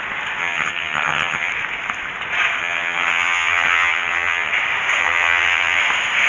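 Plastic film and a woven plastic sack rustling and crinkling. There are a few sharp crackles about half a second in, then a steadier, louder rustle from about two seconds in.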